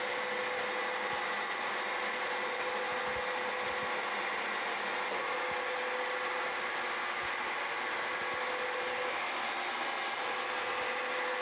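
Vertical milling machine running steadily with a 1/4-inch drill bit in its spindle: an even mechanical hum with a steady tone in it that drops out briefly about nine and a half seconds in.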